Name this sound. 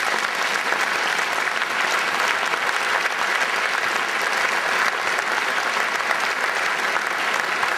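audience applause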